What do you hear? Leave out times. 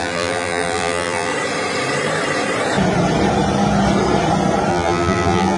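Motor vehicle engines running close by, their pitch and loudness changing abruptly several times.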